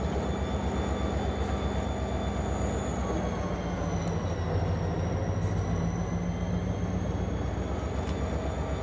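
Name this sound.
diesel locomotive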